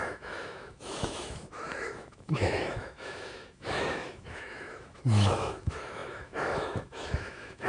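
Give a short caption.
A man breathing hard from exertion.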